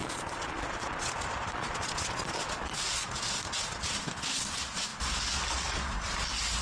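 Loose river stones clacking and knocking together as gloved hands shift them, with rustling and shuffling. A low rumble comes in about five seconds in.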